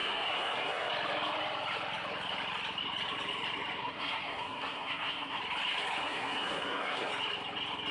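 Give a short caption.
Grass chopper driven by a small single-cylinder petrol engine running steadily at speed, its blades continuously chopping grass stalks fed through the roller infeed, the chopped grass spraying out of the discharge chute.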